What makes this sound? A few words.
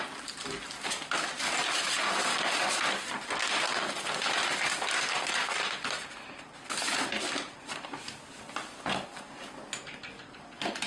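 paper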